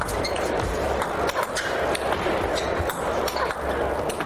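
Table tennis rally: the celluloid ball clicking off the rackets and the table in an irregular run of sharp knocks, over steady background noise of the hall.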